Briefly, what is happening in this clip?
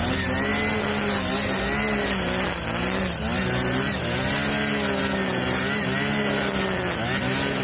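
45 cc brush cutter with a nylon line head cutting grass.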